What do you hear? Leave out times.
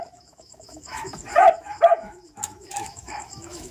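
Dog barking, a string of short, sharp barks, some in quick pairs.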